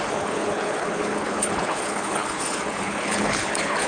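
Steady wind and road noise while riding a bicycle along a street, with a few light clicks about one and a half seconds in and again near the end.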